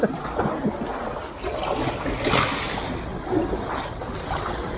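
Small waves washing and splashing against the rock breakwater, with wind on the microphone. One louder wash comes about two and a half seconds in.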